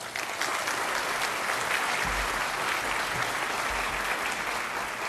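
Audience applauding in a large hall, starting at once, holding steady and tapering off near the end.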